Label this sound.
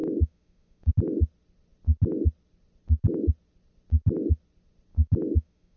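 heart murmur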